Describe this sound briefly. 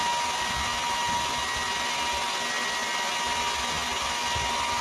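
Hand-held hair dryer running steadily: an even rushing hiss of blown air with a thin, steady whine from its motor.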